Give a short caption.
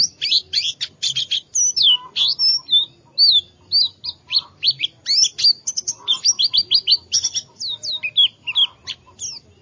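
White-eye (pleci) singing.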